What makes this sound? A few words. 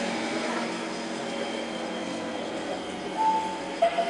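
subway train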